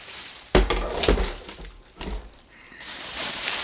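Bubble wrap rustling as a heavy plastic-cased external hard drive is handled, with a loud thud about three-quarters of a second in and a couple of lighter knocks as the unit is set down. The rustling of the wrap starts again near the end.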